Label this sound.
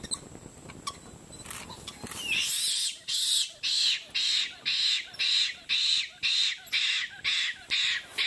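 animal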